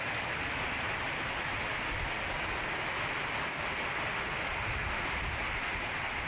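Fast-flowing river water rushing, a steady even noise, with a couple of faint low rumbles midway.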